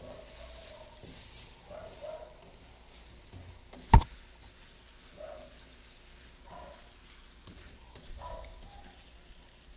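Noodles being stir-fried in a steel wok on a gas stove: a quiet sizzle under a metal spatula scraping and turning them in strokes about once a second. One sharp clank rings out about four seconds in.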